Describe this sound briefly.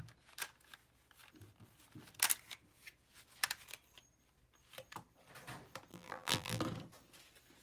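Gloved hands working the slide of a toy P30 replica pistol off its frame: scattered, irregular clicks, taps and scrapes of the parts.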